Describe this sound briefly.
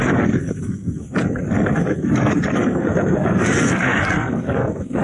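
Hurricane wind gusting hard across a phone's microphone.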